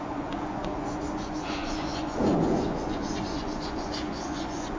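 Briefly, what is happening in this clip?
Chalk writing on a blackboard: runs of light scratching and tapping as letters are written.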